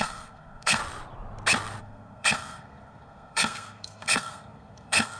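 KWA KM4 airsoft electric rifle firing eight single shots, a sharp crack roughly once a second, at a 30-metre target.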